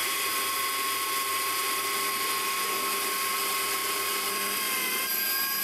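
Bosch bench drill press motor running with a steady whine while boring holes in plywood; the pitch dips slightly near the end.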